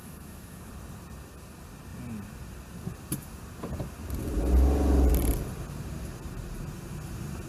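Car engine heard from inside the cabin, running with a low rumble, then revving up loudly for about a second midway as the car pulls away from a standstill on a steep uphill ramp (a hill start). A couple of light clicks come just before the revving.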